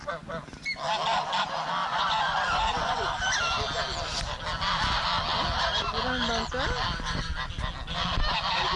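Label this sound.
goose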